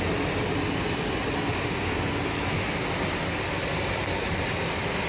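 Road and engine noise inside a moving car's cabin: a steady rumble with a low hum beneath it.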